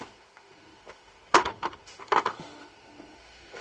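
Wooden boards of a folding stone box, joined by steel hinge brackets, knocking as the box is folded up and set down: two sharp knocks about a second and a half and two and a half seconds in, with a few lighter clicks.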